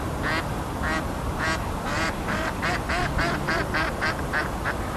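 A duck quacking in a long series, about two calls a second at first, then faster at about four a second, stopping shortly before the end.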